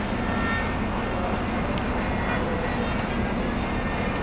Donegall Pl, Belfast, UK - Queens Arcade
Recording in a common space of shoppers, there is a distant violin player (usually performs in this area), a homeless man asking for money, and shoppers exiting stores. This is a day before Lockdown 2 in Belfast.